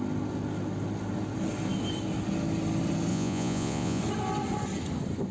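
Auto-rickshaw engine running as the rickshaw drives along, heard loud from inside the open cab as a steady low drone. About four and a half seconds in, the even engine note gives way to a rougher rumble.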